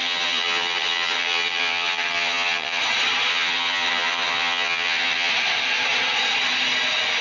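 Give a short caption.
Sawmill band saw ripping a wooden plank lengthwise as it is fed through the blade: a loud, steady cutting noise of the blade in the wood over the machine's low hum.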